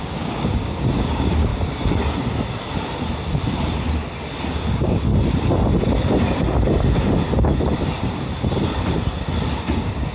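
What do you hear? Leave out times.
Freight train of container wagons rolling past close by: a steady loud rumble of steel wheels on rail, with scattered sharp clicks from the wheels.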